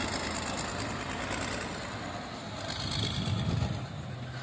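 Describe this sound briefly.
Motor grader's diesel engine running steadily.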